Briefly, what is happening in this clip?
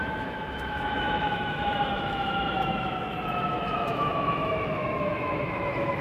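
Large jet aircraft flying low overhead: a steady engine rumble with a whine that slowly falls in pitch as it passes.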